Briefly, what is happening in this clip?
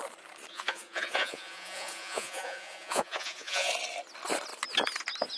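A motorhome's cassette toilet tank being emptied into a chemical-toilet disposal basin: liquid splashing out in spells, with knocks of the plastic tank against the basin.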